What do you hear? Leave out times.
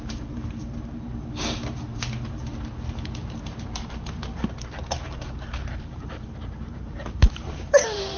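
Bernese Mountain Dog puppy panting close up, with scattered light clicks.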